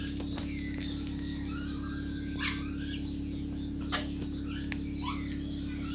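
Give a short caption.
A small flock of chickens feeding: short chirps and soft clucking calls come and go, with sharp clicks scattered among them from beaks pecking grain off the ground.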